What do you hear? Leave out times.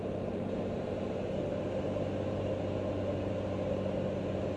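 Cirrus single-engine piston aircraft's engine and propeller droning steadily inside the cabin, a constant low hum on the approach to land.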